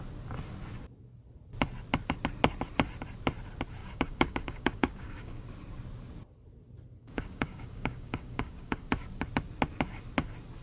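Apple Pencil's plastic tip tapping and scraping on an iPad's glass screen while Japanese characters are handwritten: quick runs of sharp taps, one per stroke. It stops briefly twice and drops away near the end.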